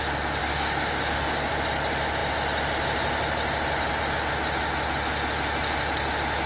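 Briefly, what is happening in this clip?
Heavy machinery diesel engine running steadily under load, with a constant high whine over it and a few light clicks and knocks.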